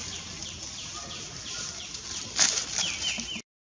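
Baby monkey crying in a quick run of short, high, falling squeaks, about four a second, with a brief louder rustle about two and a half seconds in. The sound cuts off suddenly shortly before the end.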